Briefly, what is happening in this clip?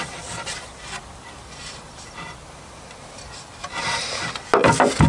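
Timber pieces of a wooden gate being handled and rubbed against each other.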